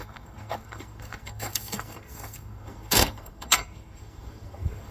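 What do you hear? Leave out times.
Dogs playing and making short sounds at each other, over a steady low rumble of walking and phone handling.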